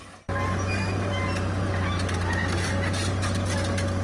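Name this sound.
heavy machinery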